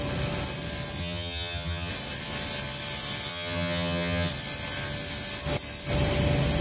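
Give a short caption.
Sliding table saw running while a plywood disc is turned by hand against its blade, the blade shaving the disc's edge round: a steady cutting noise over the saw's hum, with a few brief lulls.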